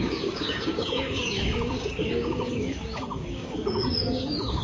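A dense chorus of many birds chirping and calling over one another, high quick notes above lower cooing calls. A short low bump comes right at the start.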